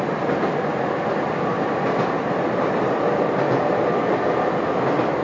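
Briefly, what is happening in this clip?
Kobe Electric Railway 1100-series electric train heard from inside the cab while running: a steady rumble of wheels on rail with faint rail-joint clicks. A traction-motor and gear whine holds one pitch.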